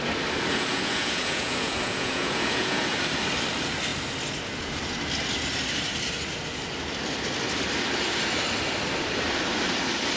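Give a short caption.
Electric locomotive hauling a container freight train past at close range: a steady rumble and rattle of the wagons rolling by.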